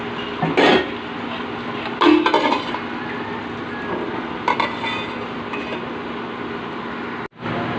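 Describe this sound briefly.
Stainless steel pot and lid clanking against each other.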